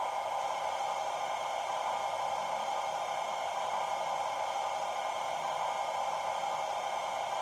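Sound decoder in a Bachmann OO-gauge Class 37 model, playing a recorded Class 37 diesel sound through its small speakers: a steady, unchanging whir while the model stands still.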